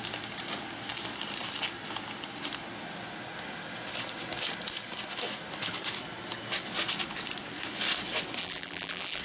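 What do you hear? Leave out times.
Cardboard packaging of a tablet being handled.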